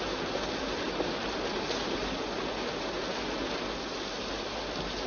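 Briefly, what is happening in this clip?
Steady rainfall, a continuous even hiss of rain coming down.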